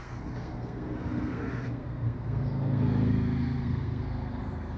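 A motor engine running nearby: a low, steady hum that grows louder, peaks about three seconds in, then eases off, like a vehicle passing.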